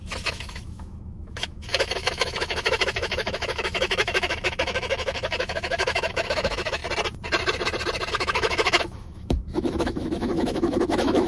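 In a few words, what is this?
fingernails on box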